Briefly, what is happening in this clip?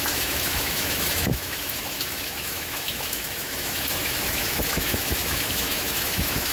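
Steady rain falling. Occasional sharp knocks come through it.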